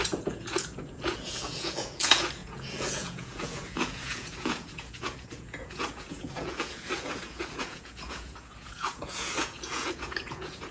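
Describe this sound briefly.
Two people chewing and biting food at close range, green chili pepper kimchi and braised beef ribs, with irregular small clicks of chopsticks against bowls and plates.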